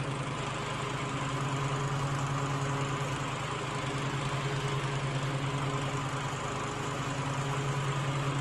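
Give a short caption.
Troy-Bilt 28-inch self-propelled lawn mower's gas engine running steadily on its first run after assembly.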